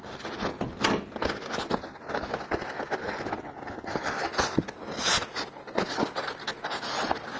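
Thin cardboard template crinkling and rustling as it is pressed and folded by hand against a curved sheet-metal truck cab corner, with scattered scrapes and a few sharper crackles.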